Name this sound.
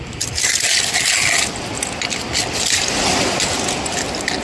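seashells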